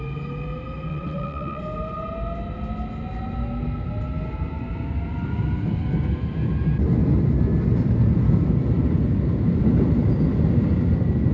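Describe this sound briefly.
Electric commuter train heard from on board as it pulls away: the traction motors whine, the whine rising in pitch as the train accelerates.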